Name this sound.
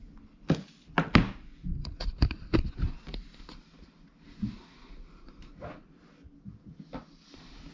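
object handling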